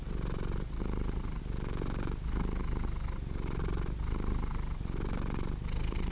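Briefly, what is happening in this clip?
A domestic cat purring faintly in an even, pulsing rumble while fingers scratch and stroke its fur.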